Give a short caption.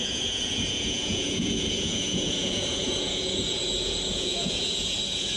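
Double-deck electric regional train pulling in and slowing to a stop, its brakes squealing in steady high-pitched tones over the low rumble of the wheels, with a few faint knocks.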